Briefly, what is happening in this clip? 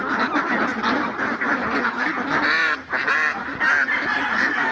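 A large flock of domestic itik ducks quacking all at once in a dense, continuous chorus.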